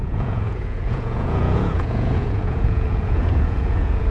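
2022 Triumph Tiger 1200 Rally's three-cylinder engine pulling under throttle on a rough dirt trail, its pitch rising and falling with the throttle over a heavy low rumble.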